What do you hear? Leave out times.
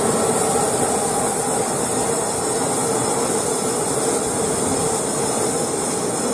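Softronic Phoenix electric locomotive running light and moving away along the track, a steady noise with a faint constant hum that slowly gets quieter.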